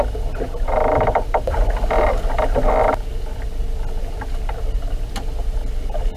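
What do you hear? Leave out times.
Small fishing boat at sea.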